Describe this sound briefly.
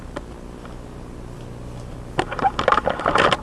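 Handling noise.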